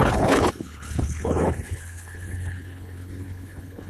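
Motorcycle engine running steadily at low speed. A loud rushing noise covers the first second, with two short bursts of it soon after.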